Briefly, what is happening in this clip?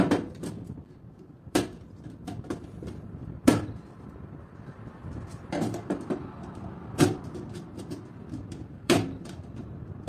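Miniature circuit breakers being clipped one by one onto a metal DIN rail.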